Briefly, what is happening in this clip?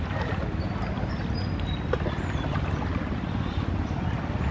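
A river launch's diesel engine running steadily, a low drone under the rush of river water and wind on the microphone.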